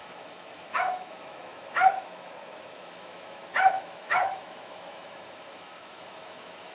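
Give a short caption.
West Highland white terrier barking at a vacuum cleaner: about thirty short, sharp barks, singly and in quick runs of two or three.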